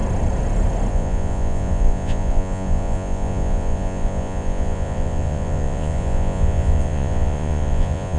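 Low, steady rumble of a car's engine and tyres heard from inside its cabin as it rolls slowly in traffic.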